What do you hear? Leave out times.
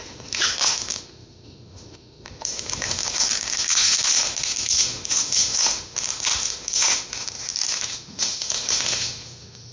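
Foil wrapper of a Pokémon trading-card booster pack being torn open and rustled by hand.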